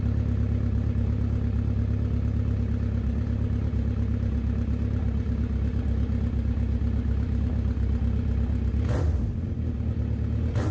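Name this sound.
motorcycle exhaust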